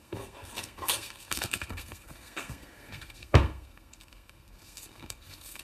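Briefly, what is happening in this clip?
Trading cards being slid into thin plastic sleeves: soft rustling and small clicks of plastic and card.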